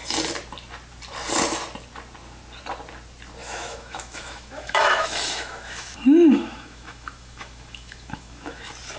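A person eating stew with chopsticks: several short slurps about a half, one and a half and five seconds in, with soft chewing and light clicks of chopsticks against a bowl between them. A brief hummed 'mm' of enjoyment comes near seven seconds and is the loudest sound.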